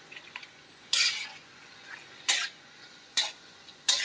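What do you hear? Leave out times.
Wire strainer clinking and scraping against a ceramic bowl and wok as squid slices are pushed into boiling water: about a dozen short, sharp clinks at irregular intervals. Underneath is the low, steady bubbling of the boiling blanching water.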